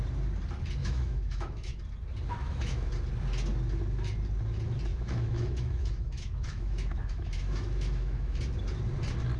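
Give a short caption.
Small motorcycle engine of a motorcycle-tricycle with a covered cab running steadily as it is ridden over a rough dirt yard, with frequent rattles and knocks from the cab and frame.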